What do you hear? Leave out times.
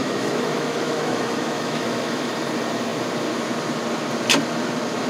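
Engine of a wheel loader running steadily, heard from inside its cab while the machine moves, a steady hum with a few low tones.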